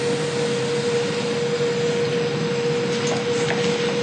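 Steady room noise in a lecture room: an even hiss with a steady mid-pitched hum, and a couple of faint ticks late on.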